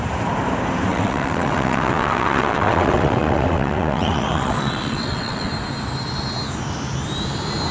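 MJX Bugs 2W quadcopter's brushless motors whining in flight: a thin high tone that comes in about four seconds in, dips in pitch briefly and recovers as the throttle changes. Before it there is only a steady rushing noise that swells for a couple of seconds.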